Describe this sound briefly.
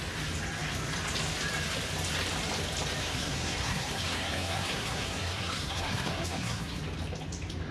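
Water from a pot of boiled potatoes being poured off into a sink.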